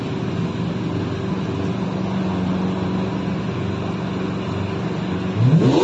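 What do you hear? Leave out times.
Lamborghini Aventador's V12 idling steadily.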